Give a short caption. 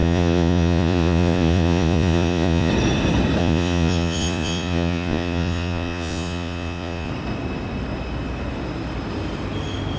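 A subway train rolling slowly past on an elevated steel track.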